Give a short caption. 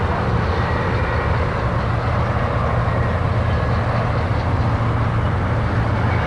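Border Pacific locomotive 96's diesel engine running as the train moves slowly, a steady low drone.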